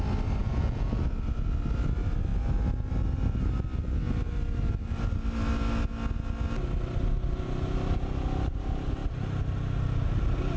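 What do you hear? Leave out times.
2009 Kawasaki Ninja 650R's parallel-twin engine running under way, its note rising and falling with the throttle, over the rush of wind on the microphone.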